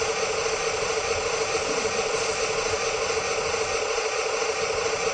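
Heng Long RC tank smoke unit with a 12 V 30 mm fan in place of its pump motor, running steadily: a whir with an even flutter in its hum. A single sharp click near the end.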